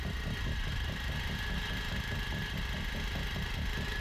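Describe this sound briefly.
Motorcycle engine running steadily with a rapid low throbbing beat.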